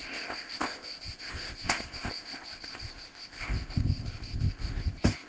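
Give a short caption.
Insects chirring steadily in dry summer grass, a high, fast-pulsing buzz. A few sharp knocks and low thuds stand out above it.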